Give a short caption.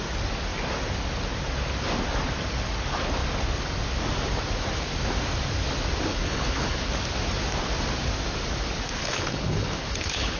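Steady outdoor ambient hiss, even and without pitch.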